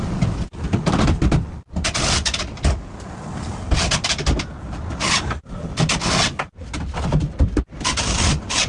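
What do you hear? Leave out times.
Cordless drill/driver driving screws into the drywall panels and metal stud framing of a cabinet, its motor whirring in many short bursts.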